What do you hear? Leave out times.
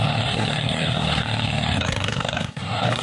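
A DIY mini tractor's motor running steadily.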